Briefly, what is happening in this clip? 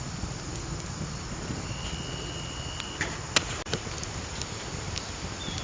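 Twigs burning in a stainless steel twig stove, crackling with sharp, irregular pops.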